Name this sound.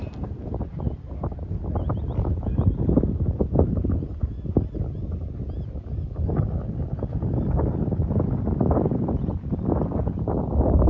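wind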